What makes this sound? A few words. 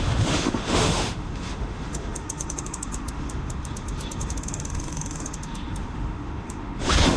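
fishing reel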